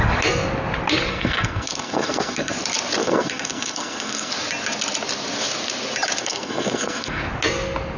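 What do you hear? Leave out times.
Hand ratchet wrench working car wheel lug nuts: a run of irregular metallic clicks and ticks from the ratchet and socket, a few sharper louder clicks among them.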